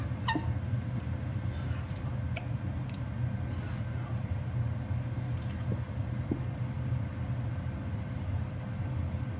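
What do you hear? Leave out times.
A steady low mechanical hum, like a kitchen fan or appliance.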